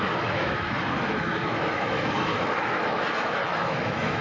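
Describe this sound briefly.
F-35B Lightning II hovering in short-take-off-and-vertical-landing mode, its F135 engine and lift fan running with a steady loud roar and a faint whine.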